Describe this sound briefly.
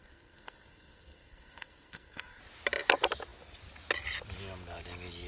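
Light clicks of a kitchen knife picking the seeds out of a lemon wedge over a wooden chopping board.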